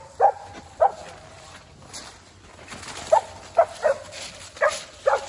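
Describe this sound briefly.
Squirrel dog barking treed, about ten short barks in clusters of two or three, the sign that it has a squirrel up a tree.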